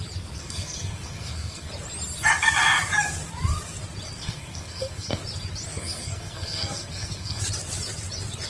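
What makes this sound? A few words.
animal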